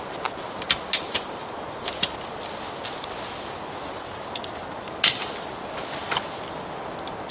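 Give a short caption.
Sharp, separate clicks and knocks of tent poles and their clips being fitted on a Snow Peak Alpha Breeze dome tent, about seven in all.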